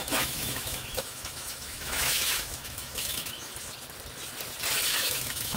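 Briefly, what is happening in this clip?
Clothes being hand-washed in a concrete laundry sink: wet fabric rubbed and sloshed in water, in a few short splashy bursts, with a few light knocks.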